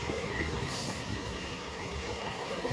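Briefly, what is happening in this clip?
CSX intermodal freight train's cars rolling past, with a rumble of steel wheels on rail and a steady squealing whine from the wheels.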